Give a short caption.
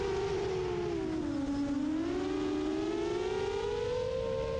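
A 7-inch FPV quadcopter's motors and three-blade propellers whining in flight.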